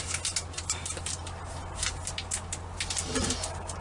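Plastic wrapper of a trading-card pack crinkling in the hands as it is turned over, in scattered small clicks and crackles over a low steady hum.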